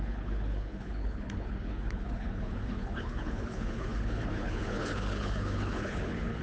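Road traffic on a busy city street: a steady engine hum, with a vehicle passing close by and loudest about five and a half seconds in.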